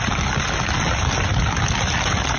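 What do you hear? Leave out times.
Rain falling on the fabric of a Hilleberg Soulo tent, heard from inside the tent.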